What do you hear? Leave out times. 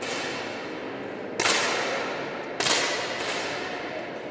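10 m air pistols firing during a shooting final: about six sharp shots at uneven intervals from different shooters. Each shot rings on briefly in the hall's echo.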